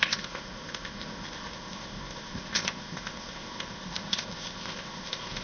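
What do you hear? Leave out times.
Hot oil sizzling and crackling in a frying pan as an egg fries, growing denser and louder over the stretch, with sharp clicks and taps of a utensil in the pan.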